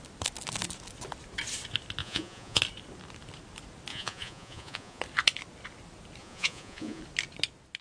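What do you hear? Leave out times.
Hands handling the clock kit's parts close to the microphone: paper crinkling and rustling with scattered clicks and taps at an irregular pace.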